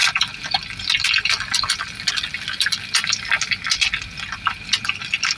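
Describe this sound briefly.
Egg frying in a little oil in a small non-stick pan on a portable gas stove: hot oil sizzling with irregular crackling and spitting pops around the egg white.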